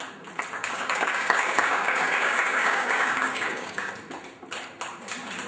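Audience applauding: a crowd of hands clapping that starts just after the opening, dips briefly near the end and swells again.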